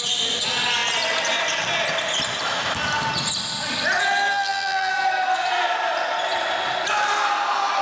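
Basketball being dribbled and bounced on a hardwood gym court during play, with players' voices calling out across the court; a couple of long shouts come in the second half.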